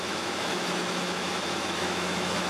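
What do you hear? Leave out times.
12 kV neon sign transformer energised, driving a high-voltage arc: a steady mains hum with an even hiss of arcing over it.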